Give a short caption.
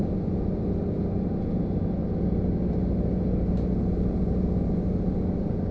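LiAZ-5292.65 city bus running along the road, heard from inside the passenger cabin: a steady drone of engine and tyre noise.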